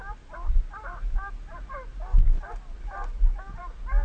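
Hunting hounds baying over and over, about two to three calls a second with voices sometimes overlapping, over low thumps on the microphone.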